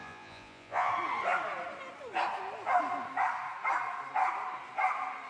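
A dog barking over and over, about two barks a second, starting about a second in.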